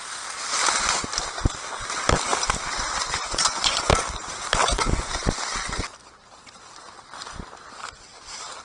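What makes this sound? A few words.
reeds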